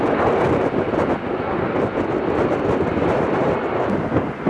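Jet airliner engines giving a steady, noisy rumble, dipping briefly near the end.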